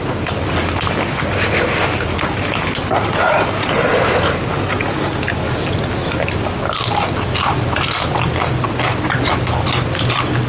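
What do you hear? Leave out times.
Two people biting, crunching and chewing crisp fuchka (pani puri) shells, each stuffed with a whole green chili. Many short, sharp crunches come at an uneven pace throughout.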